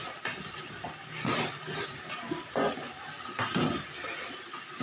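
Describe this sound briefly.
Grated carrots being swept by hand off a melamine tray into a metal pot: quiet rustling and soft plops of the shreds.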